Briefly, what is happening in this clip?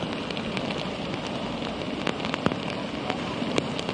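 Rain and a rushing flooded river: a continuous wash of noise with many small ticks scattered through it.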